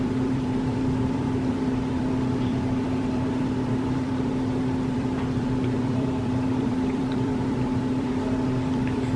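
Steady machine hum with one strong, unchanging low tone, like a household appliance running.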